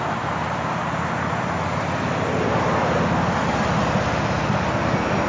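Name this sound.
jet engine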